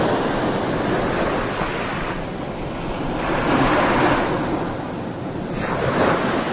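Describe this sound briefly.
Ocean surf.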